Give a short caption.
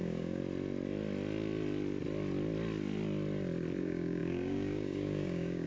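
Motorcycle engine revving up and down over and over, its pitch rising and falling without settling.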